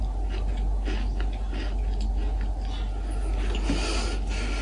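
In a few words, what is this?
chewing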